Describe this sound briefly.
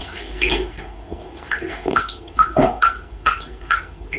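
Water drops falling from a tap into a bowl of water.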